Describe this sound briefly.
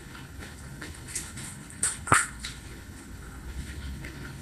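Eating by hand from a stainless steel bowl: scattered soft clicks and ticks of fingers against the metal bowl, mixed with the mouth sounds of chewing.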